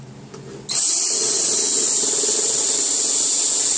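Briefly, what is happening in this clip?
Cordless drill with a spot weld cutter boring out spot welds in a truck's sheet-steel cab corner.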